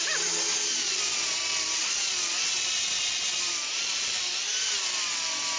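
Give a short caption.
Handheld electric grinder carving wood. Its motor whine wavers in pitch as the disc is pressed into the workpiece and eased off, over a steady gritty hiss of abrasion.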